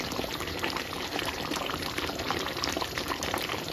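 Thick chicken curry gravy boiling steadily in an open pot, a dense patter of small bubbles popping at its surface.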